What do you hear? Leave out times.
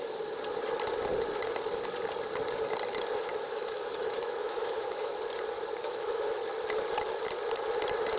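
Heavy rain falling steadily, dense with sharp ticks of drops striking close by, over a steady low drone.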